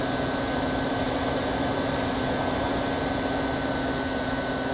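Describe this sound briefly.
The motors and propellers of a twin-engine FPV model airplane in flight make a steady drone.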